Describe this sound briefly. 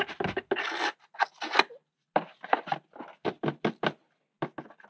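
Wet concrete being scooped and scraped out of a mixing container and poured into a plastic mold: irregular short scrapes and scoops with gaps between them.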